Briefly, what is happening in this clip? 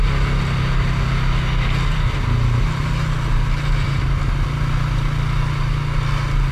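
ATV engine running steadily while riding a dirt trail.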